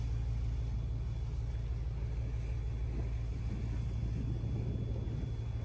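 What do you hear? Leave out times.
Small boat's engine running steadily underway, a low rumble and hum, with wind buffeting the microphone and the sea rushing past the hull.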